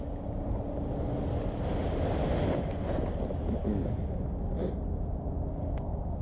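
Wind buffeting the microphone in a heavy, rough rush, with a paramotor engine's steady low drone faintly underneath.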